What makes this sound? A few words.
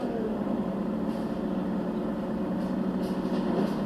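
bus engine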